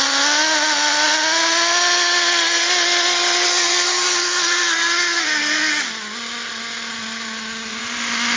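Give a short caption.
Traxxas 3.3 two-stroke nitro engine spinning a propeller, a high-pitched buzz that revs up and down under throttle.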